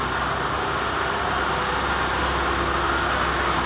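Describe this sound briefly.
An emergency vehicle's siren wailing, its pitch sweeping slowly up and down, over a steady engine drone and street noise.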